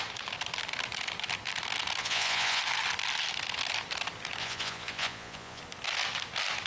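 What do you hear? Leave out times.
A V-Cube 7 (7x7x7 twisty puzzle) being turned by hand: its plastic layers click and clack in quick runs of turns.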